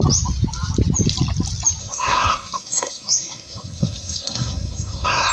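Three short farm-animal calls about two and a half seconds apart, with repeated brief high bird chirps and a low rumble in between.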